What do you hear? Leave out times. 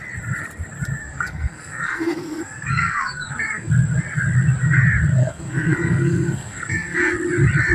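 Many birds calling and chattering at once, a continuous dense chorus of short overlapping calls.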